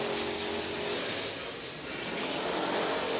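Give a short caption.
Men's voices talking over a steady mechanical background noise.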